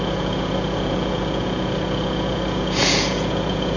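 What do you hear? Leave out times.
A steady background hum like a fan or other small machine.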